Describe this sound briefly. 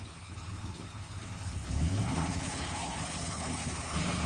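A 1958 Corvette restomod's LS7 V8 engine running at idle.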